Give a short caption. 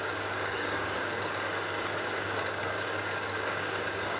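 Milling machine running.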